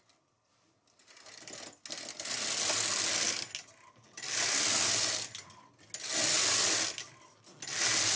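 Knitting machine carriage pushed back and forth across the metal needle bed, knitting four rows: four passes of about a second and a half each, with short pauses between.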